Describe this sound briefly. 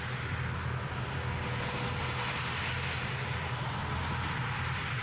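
Palesse GS12 combine harvester running steadily as it harvests, a low diesel drone with steady machinery tones and a continuous high-pitched whine above it.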